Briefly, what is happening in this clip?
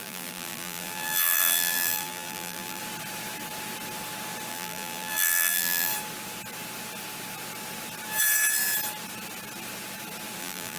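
Table saw running steadily with a constant hum from the spinning blade.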